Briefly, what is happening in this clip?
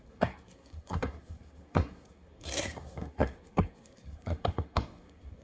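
Tarot cards being shuffled and knocked against a hard surface: a run of irregular sharp taps.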